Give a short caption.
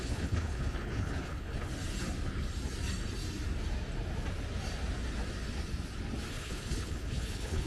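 Covered hopper cars of a freight train rolling past: a steady low rumble of steel wheels on the rails, with irregular clicks and clatter from the wheels and couplers.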